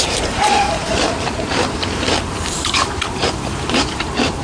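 Close-miked eating: a loud bite right at the start, then crunchy chewing with irregular crisp crunches and clicks.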